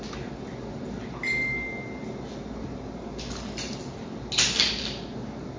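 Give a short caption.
Hands handling a laptop motherboard and its cooling fan assembly.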